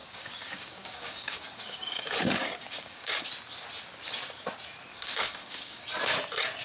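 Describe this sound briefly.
Irregular scraping and clicking as a rohu fish is scraped against the blade of a boti to take off its scales.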